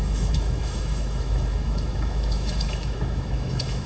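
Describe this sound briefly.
Steady low rumble of a car heard from inside its cabin.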